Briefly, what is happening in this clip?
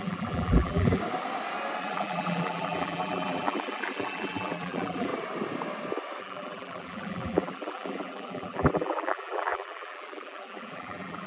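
The digger derrick truck's 6.7-litre Cummins diesel runs steadily while driving the Altec DC47-TR's hydraulics as the boom is raised.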